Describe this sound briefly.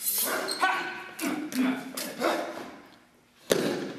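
Small-sword blades striking and ringing during a staged sword fight, mixed with the fighters' wordless shouts and grunts of effort and stamps on a wooden floor.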